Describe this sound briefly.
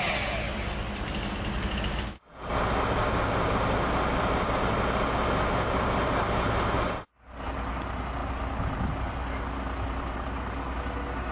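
Steady hum of idling engines, broken into several stretches by sudden brief dropouts.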